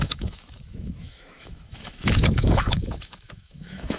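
Handling noise, rustling and knocks from a handheld camera being jostled as someone moves hurriedly through undergrowth. It comes in two loud, rough bursts, a short one at the start and a longer one about two seconds in.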